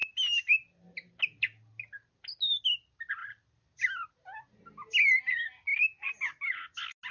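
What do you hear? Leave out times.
Juvenile male white-rumped shama twittering in short, rapid, broken phrases of chirps and warbled notes: the rambling subsong (ngeriwik) of a young bird learning to sing.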